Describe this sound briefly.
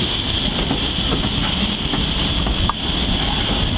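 A train of coaches moving past on the adjacent track, its wheels clattering over the rail joints, over a steady hiss of steam from a standing steam locomotive.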